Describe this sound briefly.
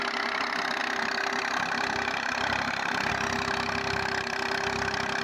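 Massey Ferguson tractor's diesel engine running steadily while it pulls an eleven-tine cultivator through dry soil.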